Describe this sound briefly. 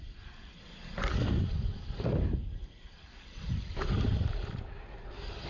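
BMX tyres rolling over a packed dirt track, with wind rushing across the action-camera microphone.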